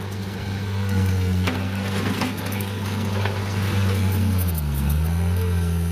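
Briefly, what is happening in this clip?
John Deere 323D compact track loader's diesel engine running hard, its pitch rising and falling as the machine drives on its tracks and works the loader arms and bucket.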